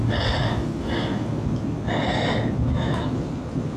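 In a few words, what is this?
human breathing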